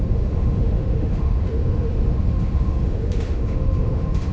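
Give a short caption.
A machine running.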